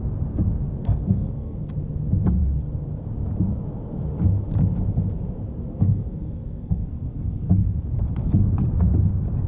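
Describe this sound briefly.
Low rumble of wind on the microphone and water lapping against a small wooden boat's hull.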